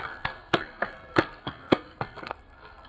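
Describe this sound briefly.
Paintball markers firing.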